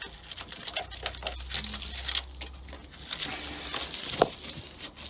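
A hand tool scraping and scratching at mud and debris packed into a wooden boat's bilge, with irregular small clicks and rustles. One sharper knock comes about four and a half seconds in.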